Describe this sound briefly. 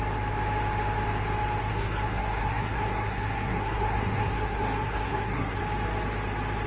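Sewer vacuum truck's engine and pump running steadily while it sucks water out of a blocked manhole: a deep drone with a constant whine over it.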